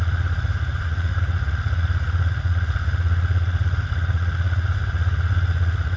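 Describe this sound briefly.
Kitfox IV floatplane's engine and propeller running steadily at low power on the water.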